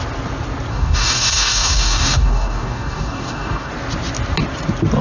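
Neo for Iwata TRN1 trigger airbrush spraying one short burst, just over a second long, of lacquer thinner onto a paper towel as it is flushed clean of leftover paint. A single sharp click follows about four and a half seconds in.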